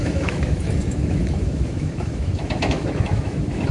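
Wind buffeting the microphone outdoors: a steady, uneven low rumble.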